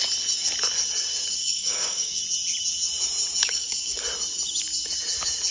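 Steady, high-pitched shrilling of an insect chorus, with a few faint clicks.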